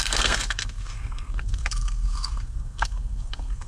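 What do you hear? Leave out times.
Chips crunched and chewed close to the microphone, a run of short sharp crunches.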